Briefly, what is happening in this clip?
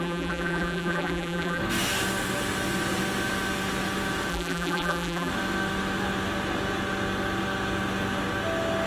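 Steady hum inside a Singapore MRT train car standing almost still on the track, with several steady tones from the car's equipment.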